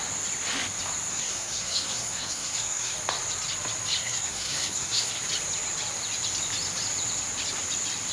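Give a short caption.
A steady, high-pitched chorus of insects such as crickets, with scattered small clicks and knocks from chopsticks, a bowl and other items being handled.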